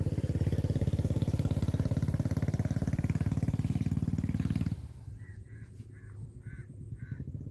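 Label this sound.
engine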